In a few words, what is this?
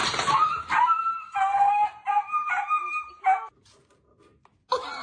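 dog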